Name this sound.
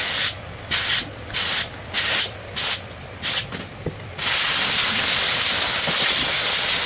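pressure jet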